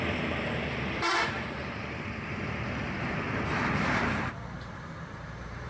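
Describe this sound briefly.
Coach buses driving past.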